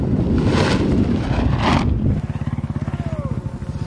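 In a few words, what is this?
motorcycle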